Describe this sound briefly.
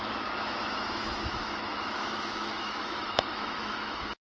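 Large farm tractor's diesel engine running steadily under load while pulling a tillage implement, heard from the field edge with wind rumbling on the microphone.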